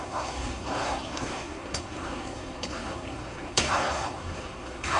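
Chicken curry being stirred in a kadhai with a ladle, over a steady sizzle from the gravy. The ladle clicks and scrapes against the pan a few times, most sharply about two seconds and four seconds in.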